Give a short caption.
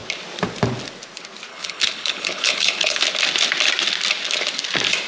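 Granular bacterial preparation pouring from a plastic jar into a plastic bucket: a dense patter and hiss of grains landing on the pile, with a few dull knocks in between.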